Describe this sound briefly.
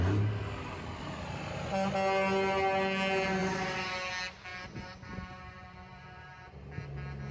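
Semi-truck air horns blowing several long blasts as trucks pass, over engine rumble.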